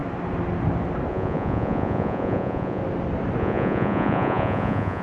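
Jet engine noise of a four-engine Boeing 747 landing: a steady rushing noise that grows louder to a peak about three and a half to four and a half seconds in, then eases off.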